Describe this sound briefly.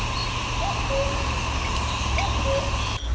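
Outdoor ambience of birds chirping over a steady low rumble.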